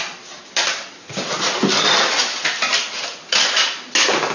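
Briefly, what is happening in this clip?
Hard traffic-light parts being handled and lifted out of a cardboard box: irregular knocks and clatters as the pieces strike each other and the box, with scraping against the cardboard between the knocks.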